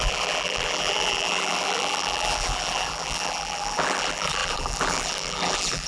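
RC scale Ford Bronco crawler driving slowly over gravel, its small electric motor giving a faint steady whine. There is a low thump at the start and a few sharp clicks about three and a half to four and a half seconds in.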